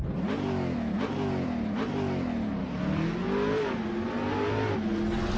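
Car engine revving, its pitch climbing and dropping several times in quick succession, then holding steadier near the end.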